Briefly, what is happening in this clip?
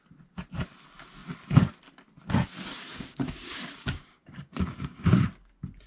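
Cardboard shipping box being handled and opened: scattered knocks and thumps.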